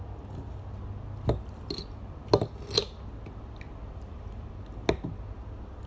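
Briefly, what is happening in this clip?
Fork and spoon clicking against a plate a handful of times while someone eats fried noodles, over a steady low hum.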